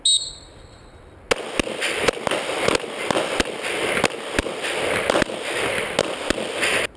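A shot timer beeps once, giving the start signal. About a second later comes a rapid, irregular string of roughly a dozen pistol shots over about five and a half seconds.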